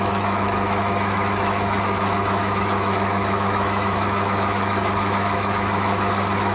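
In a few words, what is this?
lathe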